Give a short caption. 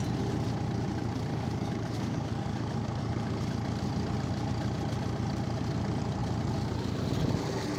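Massey Ferguson TEF-20's four-cylinder diesel engine running steadily as the tractor drives along, pulling a tyre-and-pallet drag over a gravel road.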